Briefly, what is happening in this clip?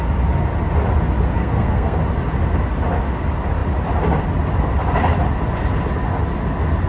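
Tokyo Metro 18000 series electric train running at speed, heard from the driver's cab: a steady rumble of wheels on rails.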